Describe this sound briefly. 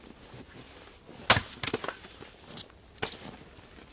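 Axe splitting firewood on a stump chopping block.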